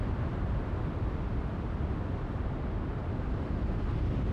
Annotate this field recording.
The Roar of large waves breaking on the beach in a remote part of western Australia. In the beginning of the recording black oystercatchers can be heard calling as they fly along the coastline. Recorded with a Sound Devices 702 field recorder and a modified Crown - SASS setup incorporating two Sennheiser mkh 20 microphones.